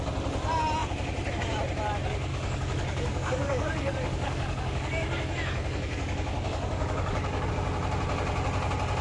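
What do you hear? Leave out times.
Steady low drone of a river boat's engine running.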